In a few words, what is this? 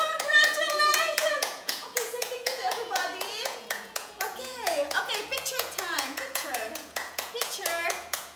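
clapping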